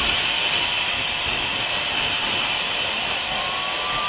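Handheld gas torch burning with a steady hiss as its flame scorches a pine board.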